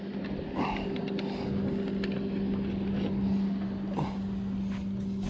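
Boat motor running with a steady hum, with a few light knocks on the boat.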